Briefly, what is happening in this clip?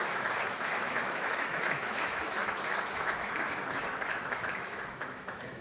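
Audience applauding.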